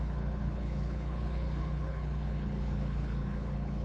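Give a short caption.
Engine of an amphibious all-terrain vehicle running steadily as it drives through floodwater, its pitch wavering slightly.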